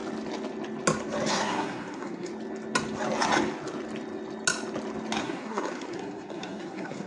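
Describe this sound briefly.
A metal spoon stirring wet chicken gizzard and liver pieces with spices in an aluminium pot: repeated sloshing, scraping strokes, with about four sharp clinks of the spoon against the pot. A steady hum runs underneath.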